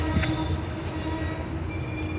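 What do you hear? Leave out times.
Rear cars of an Amtrak Superliner passenger train rolling past, wheels squealing in several steady tones over the rumble. The sound slowly fades as the train moves off.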